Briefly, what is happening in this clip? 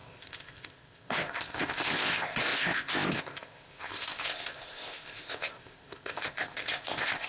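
Thin metal foil shielding crinkling and tearing as it is peeled by hand off the back of an LCD panel, in several stretches of dense crackling with short pauses between.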